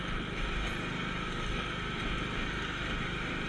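Riding lawn mower's engine running steadily as the mower is driven over rough, cleared ground.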